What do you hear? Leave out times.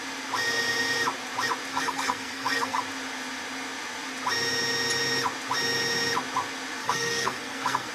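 Stepper motors of a CNC-converted HBM DM45A milling machine making short moves, with a whine that switches on and off abruptly.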